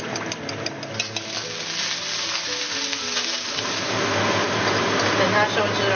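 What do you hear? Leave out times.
Wild greens stir-frying in hot oil in a honeycomb-pattern wok: steady sizzling, with frequent scrapes and taps of a metal spatula against the pan.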